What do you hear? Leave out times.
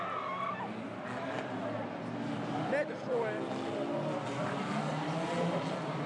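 Several banger-racing cars' engines running hard under load.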